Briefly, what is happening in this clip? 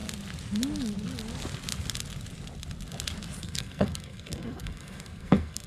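Campfire of dry twigs and needles burning fast in a fire bowl: steady crackling over a low rumble of flames.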